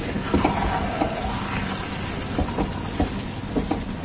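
Grated-carrot halwa sizzling softly in a pan as it is stir-roasted with a wooden spatula, with a few light taps and scrapes of the spatula, while the last moisture cooks off.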